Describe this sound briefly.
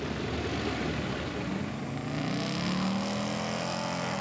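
A four-wheeler's engine runs rough as it churns through mud.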